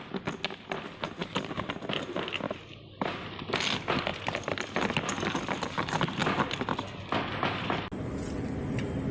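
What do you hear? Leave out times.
Small metal needle roller bearings clinking and rattling against each other as they are handled and stacked at speed.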